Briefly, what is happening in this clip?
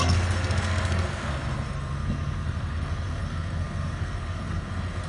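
Diesel engines running steadily: a Komatsu D31P crawler bulldozer idling close by while a dump truck behind it raises its tipper bed.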